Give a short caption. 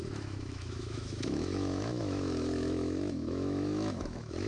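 Small single-cylinder four-stroke Kawasaki KLX trail bike engine being ridden hard, its pitch rising and falling without a break as the throttle opens and closes.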